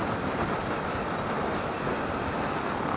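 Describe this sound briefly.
Steady wind rush and rumble on the microphone of a moving motorcycle, with engine and road noise underneath.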